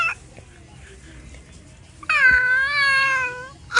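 Four-month-old baby vocalizing: a brief high squeak at the start, then about two seconds in one long drawn-out note, held fairly steady and falling slightly at the end.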